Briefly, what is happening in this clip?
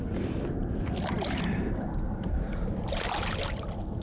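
A hooked fish splashing at the surface beside a kayak as it is brought in and grabbed by hand, with water sloshing. Several splashes.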